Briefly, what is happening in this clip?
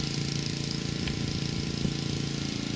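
Steady mechanical hum of a motor or engine running at constant speed.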